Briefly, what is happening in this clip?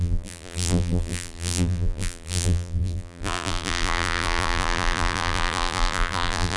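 Percussive massage on a man's back: the masseur's hands striking in quick succession through a T-shirt.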